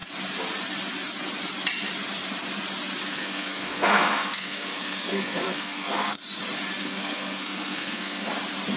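Galvanized steel frame tubes and fittings being handled and fitted together by hand: scattered light metal clinks and clicks, with a brief scrape about four seconds in, over a steady background hiss and low hum.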